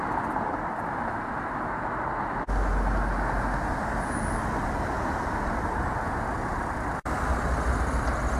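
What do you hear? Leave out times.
Steady road traffic noise from a stream of cars and vans passing on a busy street. A low rumble comes and goes underneath.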